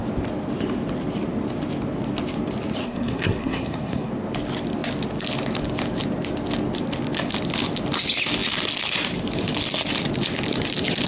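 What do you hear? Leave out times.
Foil wrapper of a 1996-97 Topps basketball card pack being torn open and crinkled by hand.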